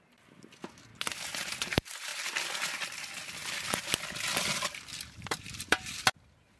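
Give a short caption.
Large aluminium cooking pots and perforated steamer colanders being handled over a steaming pot. There are long stretches of steady rushing, pouring noise.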